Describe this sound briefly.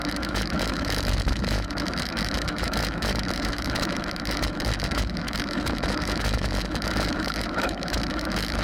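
Loud, steady rush of wind and road noise on the microphone of a camera mounted on a moving bicycle.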